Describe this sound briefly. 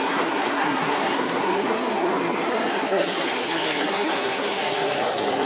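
Engines of several dirt-track race trucks running hard in a pack, their pitch rising and falling as they go around the oval.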